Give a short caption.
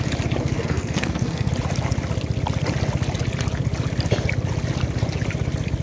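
Shallow pond water trickling and splashing steadily, with many small scattered ticks and splashes from stranded tilapia and tiger shrimp flipping in the water of a drained pond.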